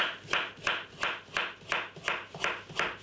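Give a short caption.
Knife slicing a peeled carrot into rounds on a wooden chopping board.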